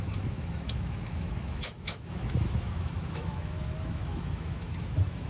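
Steady low rumble of street traffic, with a few sharp metal clicks, a close pair about one and a half seconds in, from tongs working meat on a charcoal grill grate.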